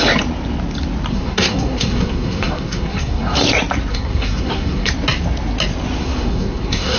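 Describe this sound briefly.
A person eating braised fish: chewing, biting and mouth sounds, with chopsticks and a spoon clinking against the dish and bowl, in irregular short clicks and strokes.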